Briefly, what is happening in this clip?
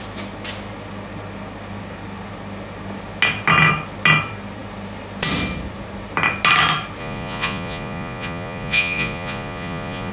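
A few separate hammer blows on a chisel set into red-hot steel on the anvil.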